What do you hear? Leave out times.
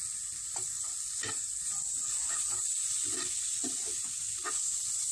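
Fine vermicelli with condensed milk sizzling in a frying pan over low heat while a metal spatula stirs it, scraping and tapping against the pan bottom in quick, irregular strokes.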